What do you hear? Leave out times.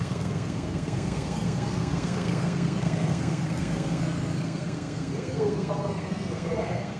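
A pack of quarter midget race cars with small single-cylinder Honda engines running laps of the oval, a steady engine drone from several cars at once.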